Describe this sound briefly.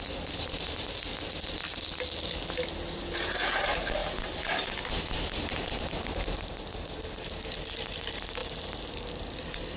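Many glass marbles rolling across a polished stone floor with a steady rushing hiss. They click rapidly and densely against each other and against wooden blocks.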